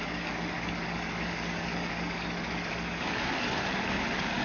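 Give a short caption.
Class 56 diesel locomotive's Ruston-Paxman V16 engine opening up and pulling away with a train of coal hopper wagons.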